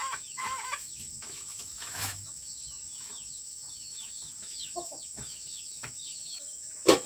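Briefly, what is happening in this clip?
Chickens clucking.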